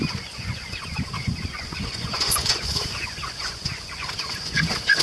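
Cornish Cross broiler chickens clucking inside a chicken tractor, with scuffling and bumping low underneath as the birds are chased about.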